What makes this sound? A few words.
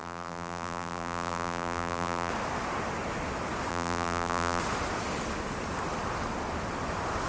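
wind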